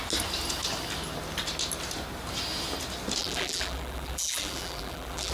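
A small dog's claws tapping and clicking on a hardwood floor as it hops up on its hind legs for a treat, with one louder sharp click about four seconds in.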